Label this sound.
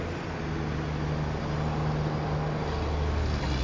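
vehicle engine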